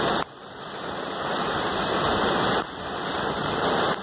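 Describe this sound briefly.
Torrential rain and gusting wind from Hurricane Franklin, heard from inside a vehicle.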